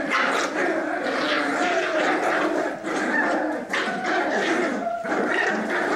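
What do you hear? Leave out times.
Several Cavalier King Charles Spaniel puppies growling without let-up as they tug and wrestle over a sock in a play fight.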